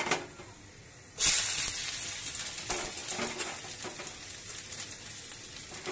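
Sliced garlic tipped into hot oil in a karahi for tempering: a sudden loud sizzle about one and a half seconds in, going on as a steady crackling sizzle.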